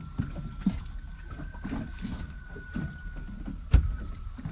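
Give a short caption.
Water lapping and slapping against the hull of a drifting rigid inflatable boat.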